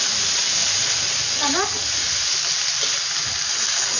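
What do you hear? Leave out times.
Sliced bamboo shoots and leafy greens sizzling as they are stir-fried in a metal wok, with a steady hiss and a metal spatula scraping and clinking against the pan now and then.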